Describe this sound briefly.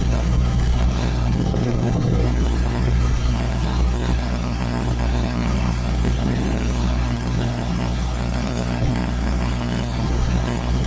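Steady electrical mains hum with a buzzy edge in the nest camera's audio feed.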